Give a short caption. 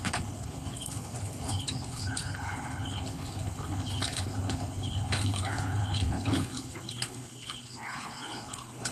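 Crunching and cracking of crispy deep-fried native crab shells as they are bitten and broken apart by hand, in scattered sharp cracks. Under it, an insect chirps in short, evenly repeated bursts over a low steady hum.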